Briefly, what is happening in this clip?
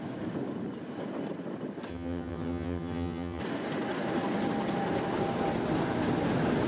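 Class 33 diesel locomotive's engine running steadily as it hauls a train slowly past, growing louder as it nears.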